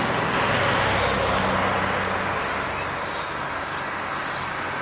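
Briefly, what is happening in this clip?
Road traffic noise: engine hum and tyre rush from motor vehicles.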